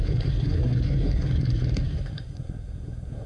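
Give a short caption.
Snowmobile engines idling steadily.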